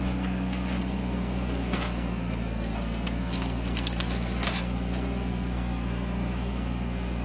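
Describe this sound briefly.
Hitachi mini excavator's diesel engine running steadily under working load as the bucket digs into roots and brush.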